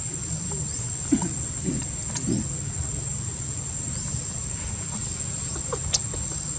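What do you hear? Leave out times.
Steady high-pitched drone of insects, over a low rumble, with a few sharp clicks.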